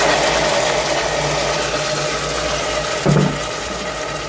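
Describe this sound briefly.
Raw chicken breast pieces tipped into hot oil with sautéed onion, garlic and ginger in a stainless steel pot.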